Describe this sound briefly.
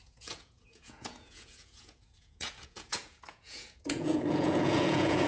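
A few scattered clicks and knocks.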